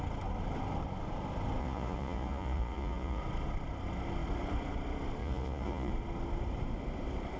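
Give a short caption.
Motorcycle engine running steadily at low speed.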